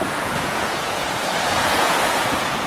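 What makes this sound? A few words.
ocean waves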